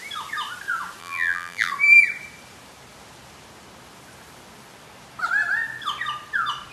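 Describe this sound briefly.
Pied currawongs calling.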